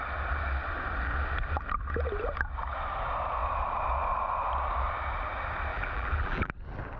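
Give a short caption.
Waterfall pouring into its plunge pool, heard through a submerged microphone: a steady churning rush with a low rumble.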